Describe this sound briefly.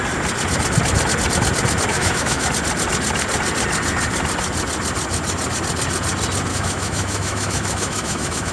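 Palms rubbed briskly together, a fast, even back-and-forth rasp that warms the hands before they are cupped over the eyes.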